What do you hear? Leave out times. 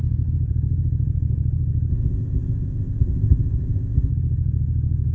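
Yamaha MT-07's 689 cc parallel-twin engine idling steadily at a standstill.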